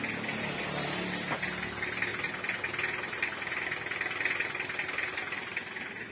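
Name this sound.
diesel engine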